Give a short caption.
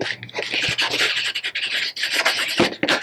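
Pencil writing words on an art journal page.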